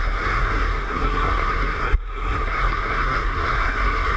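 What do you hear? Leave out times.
Go-kart engine running at speed on track, heard from the kart itself: a steady drone whose pitch rises and falls a little with the throttle, with a few brief drops in level.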